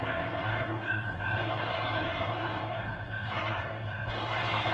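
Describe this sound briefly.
Passenger train's locomotive air horn sounding a chord in several long blasts over the low hum of the diesel engine as the train approaches.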